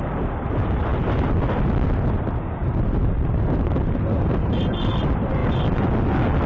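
Loud, steady wind noise buffeting the microphone of a camera riding on a moving motorcycle, with the motorcycle's engine running underneath.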